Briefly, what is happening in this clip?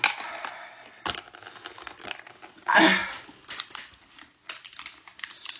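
A man breathing hard and sniffing against the heat of a super-hot chili nut, mixed with scattered clicks and rustling from handling things.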